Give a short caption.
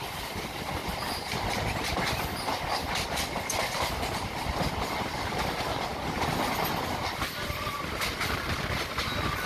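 MEMU electric passenger train running at speed, heard from on board: a steady rumble of the wheels with irregular clacks as they cross rail joints.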